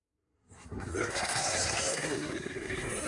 A zombie demonic sound. Support me by checking out my podcast: